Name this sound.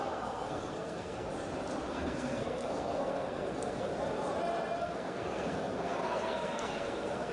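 whistle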